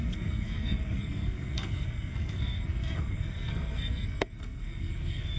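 Steady low rumble of wind buffeting the microphone. A single sharp knock comes a little over halfway through as the camera is handled.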